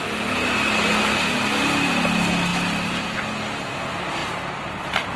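Busy wholesale market ambience: a steady hubbub of indistinct background noise with faint voices, and a single sharp click about four and a half seconds in.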